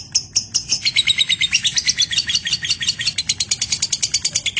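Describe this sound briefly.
Lovebird singing its ngekek, the long trill prized by lovebird keepers.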